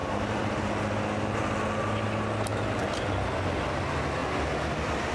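Diesel engine of a John Deere Pro Stock pulling tractor running steadily at low speed, stationary at the start line before its pull; the pitch settles slightly lower about halfway through.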